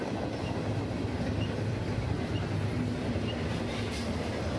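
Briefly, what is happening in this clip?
Double-stack container freight train rolling past close by: a steady, loud rumble of wheels on rail, with sharp clacks scattered through it.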